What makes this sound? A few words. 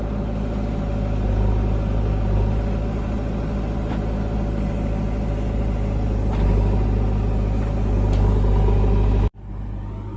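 backhoe loader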